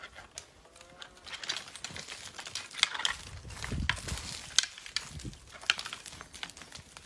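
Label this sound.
dry brush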